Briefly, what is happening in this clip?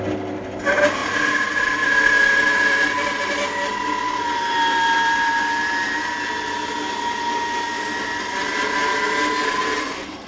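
Record Power BS300E 12-inch bandsaw with its 1 hp motor ripping a thick block of yellow pine along the grain.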